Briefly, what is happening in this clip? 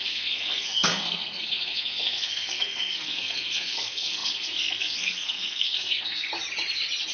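Several domestic colour canaries chirping and twittering continuously in a wire cage.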